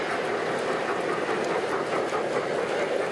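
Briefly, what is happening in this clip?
A G scale model steam locomotive pulling passenger cars runs steadily along the layout track, with a few faint clicks late on.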